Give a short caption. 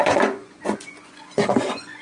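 Pneumatic nail gun firing nails into pallet-wood boards.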